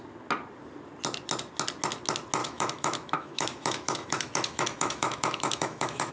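Rapid light hammer taps on a small steel cover sleeve seated on a motorcycle front fork tube, each strike a sharp metallic clink, about four or five a second, with a short pause about half a second in.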